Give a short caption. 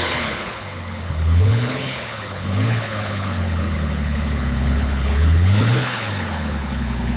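Competition off-road 4x4's engine revved hard again and again under load on a climb.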